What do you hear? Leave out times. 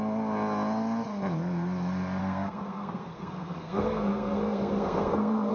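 Rally car engines at full throttle: one car accelerates hard out of a hairpin, its engine note dropping briefly at two gear changes.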